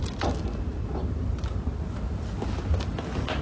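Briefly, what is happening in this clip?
Large paper cat-litter pellets rustling and crunching as a plastic litter scoop digs through them in a plastic litter tray, in several short bursts.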